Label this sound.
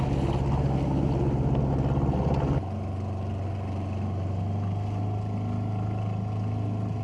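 waves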